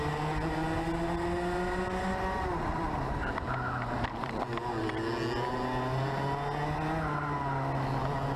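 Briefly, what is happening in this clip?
Go-kart's two-stroke engine heard from onboard, racing.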